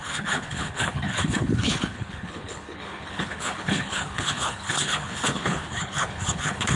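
Handling noise of a phone pressed against a dumpy level's eyepiece: repeated small scrapes, rubs and taps as it is lined up, over a steady low machine hum.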